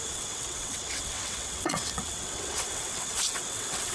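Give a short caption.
Acid solution (aqua regia) trickling and dripping as it is poured into a filter funnel over a glass beaker, a soft steady hiss. A few sharp knocks of glassware come in between.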